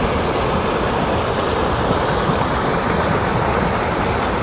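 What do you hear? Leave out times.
Mountain headwater stream rushing steadily.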